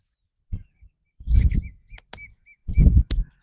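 Rough hand massage of a man's arm: two heavy bursts of rubbing and slapping, with a few sharp clicks between them. A small bird chirps a quick run of short, same-pitched notes in the background.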